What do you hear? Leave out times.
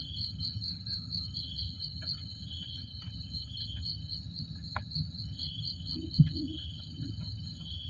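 Insects chirping in fast pulsed trains that repeat over and over.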